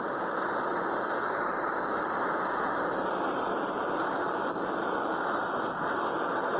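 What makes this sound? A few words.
blowtorch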